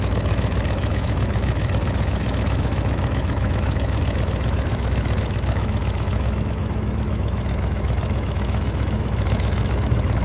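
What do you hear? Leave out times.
Hino F20C V8 diesel engine of a tracked paddy-field tilling machine running steadily with a deep, even sound.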